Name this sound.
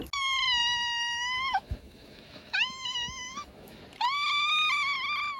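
cat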